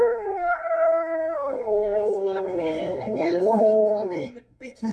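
Husky-type dog 'talking': one long howl-like call that starts high, slowly falls in pitch and wavers near the end, followed by a few short calls.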